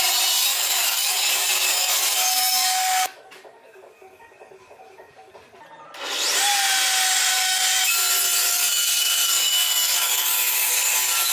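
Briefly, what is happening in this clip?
Benchtop table saw running and cutting a series of kerfs into a pine block, a steady whine over the cutting noise.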